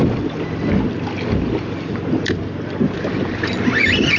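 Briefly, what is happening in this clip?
Wind buffeting the microphone and choppy water slapping against a small fibreglass boat's hull.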